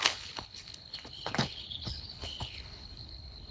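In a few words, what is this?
insect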